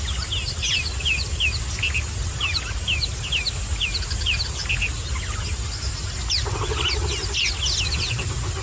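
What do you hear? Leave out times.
Night chorus of small animals calling: runs of short, rapid high chirps throughout.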